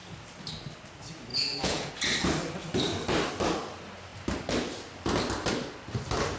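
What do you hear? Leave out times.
Boxing gloves smacking against focus mitts: many sharp punches in quick, irregular flurries, several pairs hitting at once, with voices over them.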